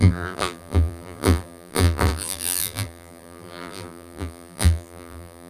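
Fingernails clicking and picking at a spring-steel PEX flex build sheet and the printed plastic on it: a run of sharp, irregular clicks, about two or three a second. A short scratchy peel comes about two seconds in, then two more clicks.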